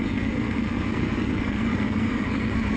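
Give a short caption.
Suzuki Hayabusa's inline-four engine pulling away.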